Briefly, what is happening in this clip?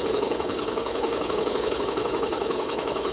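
Vehicle engine running steadily under way on a dirt track, with a fast, even throb.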